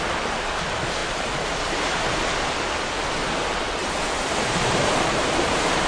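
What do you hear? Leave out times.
Ocean surf lapping against a sandy beach.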